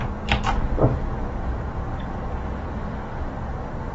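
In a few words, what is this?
keyboard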